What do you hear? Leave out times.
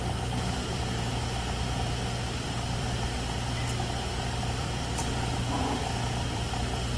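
Steady low electrical hum, with a few faint clicks from a folding knife being turned over in the hands.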